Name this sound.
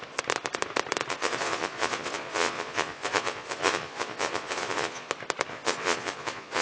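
fireworks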